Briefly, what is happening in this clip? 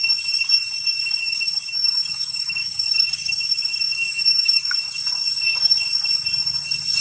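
Steady high-pitched insect drone, one unbroken ringing tone with overtones, over a faint low rumble, with a few brief faint squeaks.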